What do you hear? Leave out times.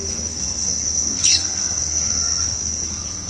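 Steady high-pitched insect trilling that runs on without a break.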